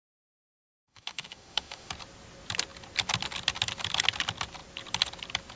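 Typing on a computer keyboard: quick, irregular key clicks that start about a second in.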